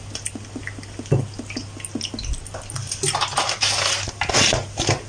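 Vinegar poured from a plastic bottle into a bowl of sliced vegetables, heard as faint, irregular small wet clicks and ticks, followed in the second half by a cluster of louder scuffs and knocks from handling the bottle and bowl.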